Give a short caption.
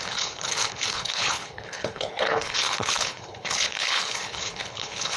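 Plastic shipping bag crinkling and crackling as it is handled and opened by hand.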